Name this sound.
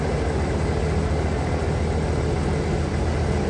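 aircraft engine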